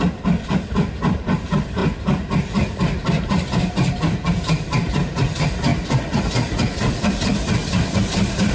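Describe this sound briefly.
Steam locomotive working under load, its exhaust beats quickening and growing louder as it comes closer.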